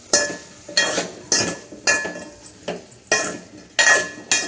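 Metal ladle clanking and scraping against an aluminium pot while stirring chunks of eggplant, about eight ringing clanks at roughly two a second.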